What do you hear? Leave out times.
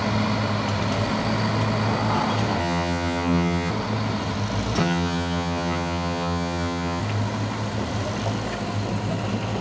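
Caterpillar 936F wheel loader's diesel engine running under load, its engine note shifting up and down in pitch a few times as it drives.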